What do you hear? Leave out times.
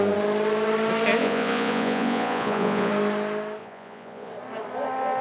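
WRC rally cars at full speed on a stage, their turbocharged four-cylinder engines revving hard, climbing in pitch through each gear and dropping back on the shifts and braking. There are several passes.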